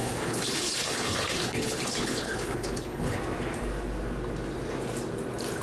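Water splashing and dripping into a plastic tub of water as a wet towel is wrung out over it. It is strongest in the first second or two, then drops to fainter trickling and drips.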